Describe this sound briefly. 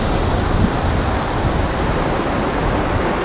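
Surf washing onto the beach, with wind buffeting the microphone.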